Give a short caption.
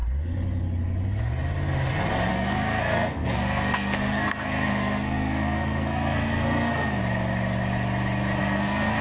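Jeep Cherokee XJ's 4.8-litre LS V8 heard from inside the cabin, running low and steady.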